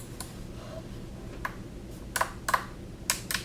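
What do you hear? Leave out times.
Scattered light clicks and taps of a hard plastic object being handled and turned over in the hands, about ten irregular ones, over a steady low hum.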